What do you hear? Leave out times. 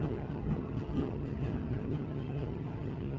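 Indian Railways passenger coaches of the Aronai Express rolling past along the platform.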